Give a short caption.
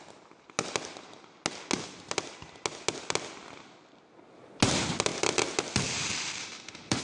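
Aerial firework shells bursting in a rapid, continuous string of bangs.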